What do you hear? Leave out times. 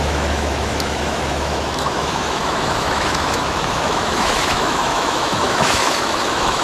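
Shallow mountain stream rushing and splashing over rocks in a riffle, a steady wash of water.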